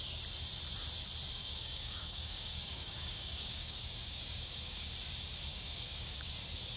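Insects calling in a steady, high-pitched chorus that does not change, over a low, steady rumble.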